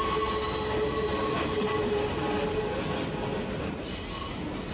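Hanshin Railway train's wheels squealing on the tight curve of the elevated track, a steady high squeal over the rumble of the passing cars. The squeal weakens about three seconds in as the train draws away.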